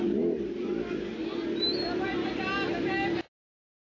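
Kawasaki Z900 inline-four running at low revs with one short rev that rises and falls about half a second in, over the chatter of a crowd. The sound cuts off abruptly about three and a half seconds in.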